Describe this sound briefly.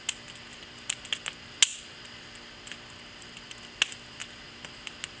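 Wood fire in a firepit crackling, with irregular sharp pops and snaps, several close together at times.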